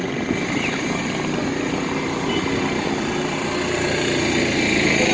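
Street traffic: cars driving past on a paved road with a steady rumble of engines and tyres, one vehicle passing close and getting louder near the end.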